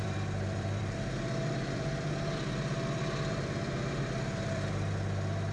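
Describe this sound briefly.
Tractor's diesel engine running steadily under load while pulling a four-furrow reversible plough, heard from inside the cab.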